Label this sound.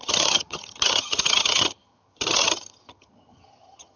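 cordless driver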